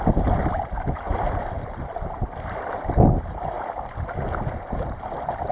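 A person wading through floodwater, the water sloshing and splashing around the legs with each stride, in an uneven rhythm of surges. Wind buffets the microphone underneath.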